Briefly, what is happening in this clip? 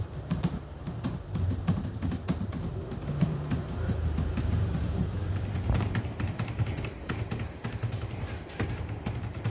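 Typing on a laptop keyboard: a quiet, irregular stream of key clicks over a low background rumble.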